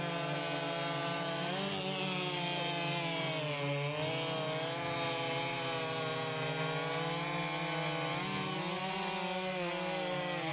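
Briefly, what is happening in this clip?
Ported Stihl chainsaw running at full throttle while cutting through a thick log, with the engine note dipping briefly several times as the chain loads in the cut.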